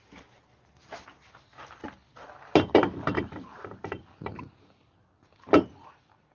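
Knocks and scuffs from a cardboard parts box being handled and opened: a cluster of clattering knocks about three seconds in, then one sharp knock near the end.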